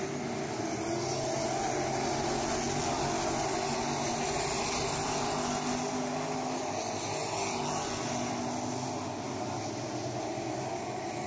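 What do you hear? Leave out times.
A field of crate-engine dirt late model race cars at racing speed, their V8 engines running at high revs, the sound swelling and fading several times as the pack comes past and goes around the oval.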